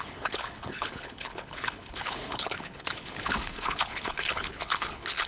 Pigs in mud eating
chewing, field-recording, munching, pigs